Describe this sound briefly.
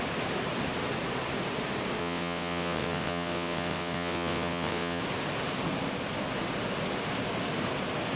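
Open-mouth 50 kg bag filling machine running: a steady, even rushing noise without breaks.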